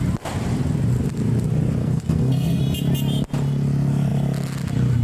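Cars and motorbikes of a festival convoy running close past on the street, a steady engine hum, with a few short high-pitched beeps about two and a half seconds in.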